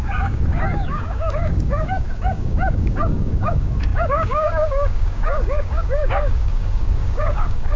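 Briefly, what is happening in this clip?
A pack of running hounds baying, many short overlapping cries one after another without a break: the cry of the pack on a wild boar's trail. A steady low rumble runs underneath.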